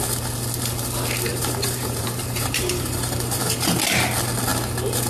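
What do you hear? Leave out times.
Seafood hot pot boiling in a clay pot over a tabletop gas burner, with a steady hiss, while metal tongs and kitchen scissors click against the pot and shells.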